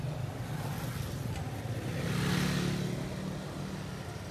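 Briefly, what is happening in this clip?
Roadside traffic: a small motorcycle riding past and other vehicles going by.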